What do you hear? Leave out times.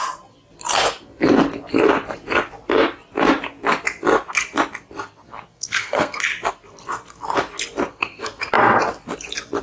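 Chewing and biting of chicken curry and rice eaten by hand, with the wet sound of fingers mixing rice on the plate.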